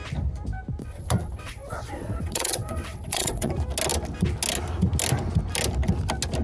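Ratchet wrench clicking in short, loud bursts, one stroke about every half-second to second from about two and a half seconds in, as a bolt is worked loose.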